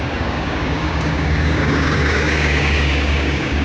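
A motor vehicle passing: a low engine hum with a rushing noise that builds to its loudest a little past halfway, then fades.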